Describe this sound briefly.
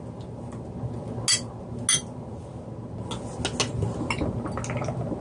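Kitchenware clinking.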